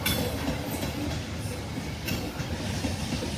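Freight train of double-stack container cars, tank cars and gondolas rolling past: a steady rumble of wheels on rail, with a few sharper clacks as the wheels cross rail joints.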